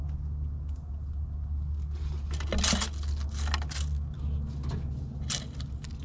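Eastern gray squirrels' claws scratching and tapping on the wooden boards close to the microphone, a scatter of sharp clicks that is busiest about two and a half seconds in, over a steady low rumble.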